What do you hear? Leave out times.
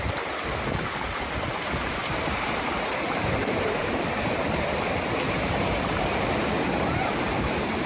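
Sea waves breaking and washing up a pebble shore, with gusts of wind buffeting the microphone.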